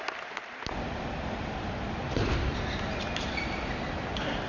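Table tennis ball clicking: a few bounces in the first second, then the sharp strokes of a rally off the rackets and table, heard at a distance in a large hall over a steady background hiss.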